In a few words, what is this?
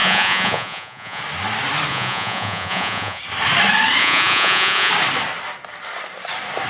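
RC car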